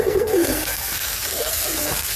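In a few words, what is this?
frying onions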